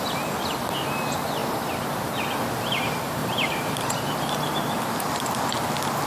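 A person's footsteps on a gravel road shoulder over a steady outdoor background. Short high chirps are scattered through the first half.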